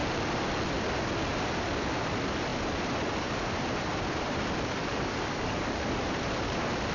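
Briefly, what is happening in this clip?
Loud, steady rush of wind and fan noise from an electric RC Mirage 2000 model jet in flight, heard from a camera riding on the airframe.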